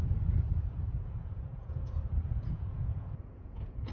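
Uneven low rumble of wind and an SUV rolling over gravel, with a single sharp click near the end.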